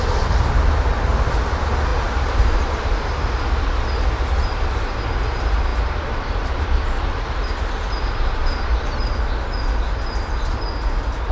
all the mornings of the ... - feb 28 2013 thu